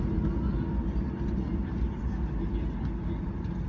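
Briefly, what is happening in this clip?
Boeing 737-800 touching down and rolling out on the runway, heard from the cabin behind the wing.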